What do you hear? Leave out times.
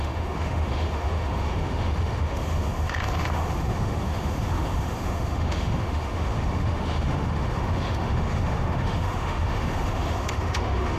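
Riding a bicycle along a city street: a steady low rumble of wind on the microphone and tyres on the road.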